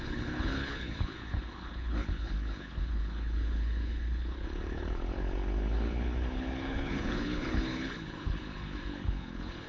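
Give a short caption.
Single-cylinder dirt bike engine under way, revving up and easing off again and again as the rider works the throttle and gears on a rough trail, over a steady low rumble of wind on the microphone.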